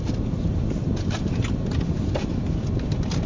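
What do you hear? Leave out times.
Steady low rumble of a car cabin, with scattered short crunching clicks of crispy fried chicken being chewed.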